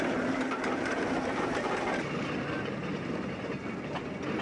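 Steam roller running, with a steady noise of steam and clattering machinery and scattered clicks; the sound changes about two seconds in.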